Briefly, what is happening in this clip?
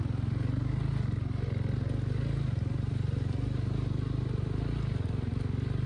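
Motorcycle engine running steadily under way, a constant low drone with no big revs up or down.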